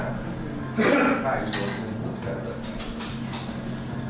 Flugplatz Helgoland (HGL), Düne, Helgoland, Deutschland - flughafenrestaurant helgoland
flughafenrestaurant helgoland, düne 13, 27498 helgoland